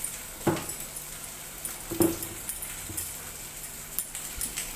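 A few light knocks of dishes being handled, one under a second in and another just past two seconds, with faint clicks between.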